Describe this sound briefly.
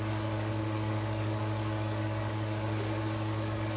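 Steady low electrical hum with a few fainter higher tones above it, unchanging throughout.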